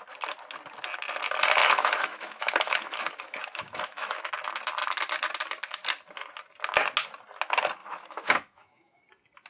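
Thin clear plastic blister tray crinkling and crackling, with many quick irregular clicks, as a tightly held action figure is pried out of its moulded slot feet first. The crackling stops about a second and a half before the end, leaving only a few faint ticks.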